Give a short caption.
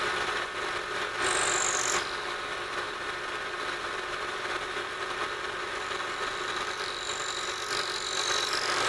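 Milling machine spindle running steadily while an end mill cuts a pocket in a metal part, a constant whine from the machine with high, shifting squeals from the cut that come and go several times.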